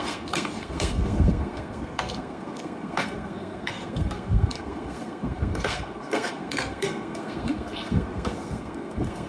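Spoons and forks clinking and scraping on plates as two people eat noodles quickly: irregular sharp clicks, with a few low thumps.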